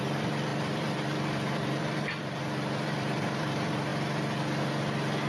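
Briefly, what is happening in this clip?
Steady hum of a running machine, engine-like.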